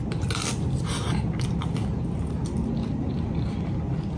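A person biting into and chewing a slice of homemade pizza, with a few faint crunches of the crust in the first two seconds.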